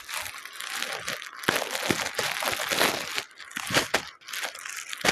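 Crinkling and rustling of a clear plastic saree packet being handled and opened to take the saree out. The crackling is dense for the first few seconds and sparser near the end.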